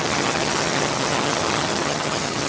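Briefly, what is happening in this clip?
Ocean surf breaking and washing up over a rocky sand beach: a loud, steady rush of waves.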